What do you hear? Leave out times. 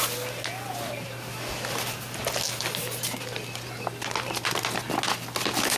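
Paper tubes wrapped in tape rustling and crinkling as they are handled close up.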